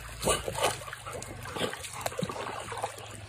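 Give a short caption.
A dog wading through shallow stream water.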